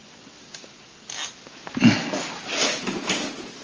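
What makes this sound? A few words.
ratchet wrench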